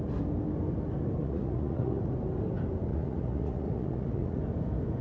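Steady rumble of a JR Yamanote Line commuter train running, heard from inside the passenger car, with a couple of faint clicks.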